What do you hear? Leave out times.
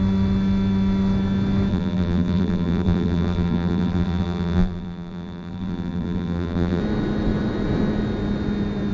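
WingDragon RC plane's electric motor and propeller running in flight, heard from the onboard camera as a steady whine over wind rush.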